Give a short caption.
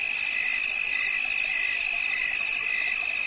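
Night chorus of insects and frogs.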